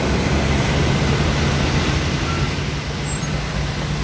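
Trucks and cars driving through floodwater on a road: a steady engine hum over a continuous hiss of water and tyres.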